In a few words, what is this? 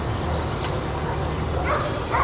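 dog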